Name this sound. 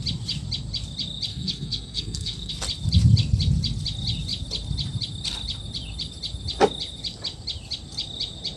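chirping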